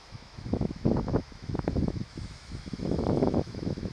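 Irregular rustling and crunching in uneven bursts, starting about half a second in, with a few sharp crackles in the middle and a denser stretch near the end.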